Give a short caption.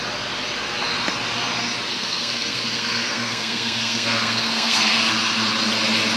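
Cessna 208B Caravan's single Pratt & Whitney PT6A turboprop taxiing past: a steady propeller hum over a turbine hiss.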